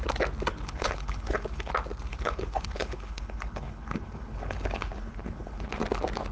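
Wet hands lathering a soap bar in thick soap foam: irregular squelches and crackles as the suds are squeezed between the fingers. The squelches come thickest in the first half and again just before the end.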